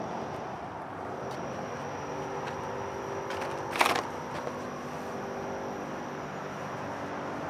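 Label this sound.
engine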